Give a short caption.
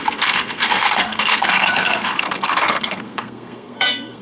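Ice cubes clinking against a drinking glass.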